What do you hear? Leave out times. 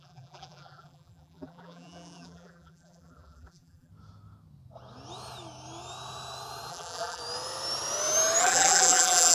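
The 70 mm electric ducted fan of an E-flite Habu SS RC jet spooling up for its takeoff run.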